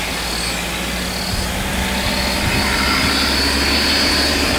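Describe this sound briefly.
Vehicle engine running steadily at idle, a low, even drone, with a faint steady high-pitched drone above it.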